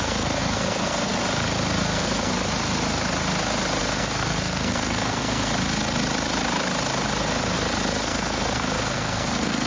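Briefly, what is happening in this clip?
Eurocopter EC135 medical helicopter running on the ground with its main rotor turning, its turbines giving a steady high whine.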